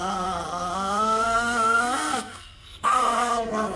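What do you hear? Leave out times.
Chihuahua growling in long, drawn-out, pitched growls.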